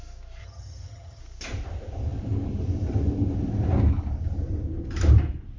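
Seibu 2000 series commuter train's passenger doors closing at a station stop: a sharp knock, a few seconds of low rumbling, then a louder bang as the doors shut.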